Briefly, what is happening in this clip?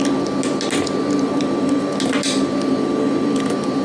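Hands pressing and squishing thick slime, with scattered sharp pops and clicks. Later, a bar of soap being sliced with a blade: crisp crunching and scraping cuts over a faint steady hum.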